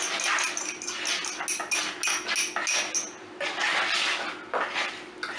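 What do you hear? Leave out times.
Spoon stirring dry flour, sugar and blueberries in a plastic mixing bowl while a fork beats egg in a small bowl.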